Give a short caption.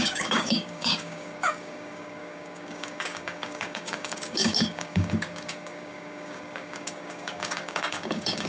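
Heavy steel trunnion stand of a Mack truck's camelback suspension being lowered from a hoist and worked down onto the leaf springs: irregular metal clanks and knocks, with a few short high-pitched squeaks mixed in.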